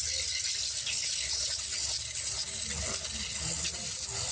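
Milk squirting from a cow's teats into a small plastic cup as the cow is hand-milked, a hissing spray of liquid.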